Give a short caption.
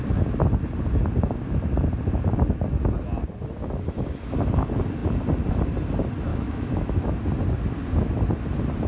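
Wind rumbling on the microphone on the open deck of a motor sightseeing boat, over the boat's engine and churning sea water.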